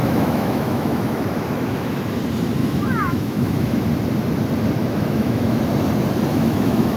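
Ocean surf breaking and washing up a sandy beach, a steady rushing, with wind buffeting the microphone. A few brief high rising chirps come about two and a half seconds in.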